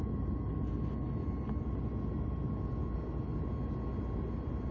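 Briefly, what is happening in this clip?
Boeing 737-800's CFM56 jet engines and airflow heard from inside the passenger cabin in flight: a loud, steady rumble with a steady high whine over it.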